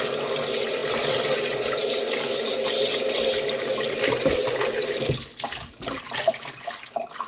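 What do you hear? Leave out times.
Kitchen tap running into a steel pot of water while amaranth leaves are swished by hand.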